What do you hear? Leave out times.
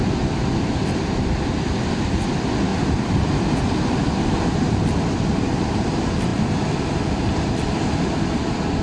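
Ocean surf breaking and washing over the rocks, a steady rushing noise.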